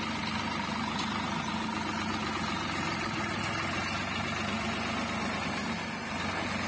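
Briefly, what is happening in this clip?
Farm tractor's diesel engine running as it pulls a loaded trailer, growing steadily louder as it approaches.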